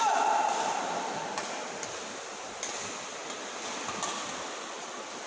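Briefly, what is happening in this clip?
Indoor sports hall sound: voices of people talking in the badminton hall.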